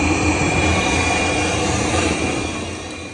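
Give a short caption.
Dunkirk DCC 150 gas boiler firing: the steady rumbling rush of the burner and combustion blower.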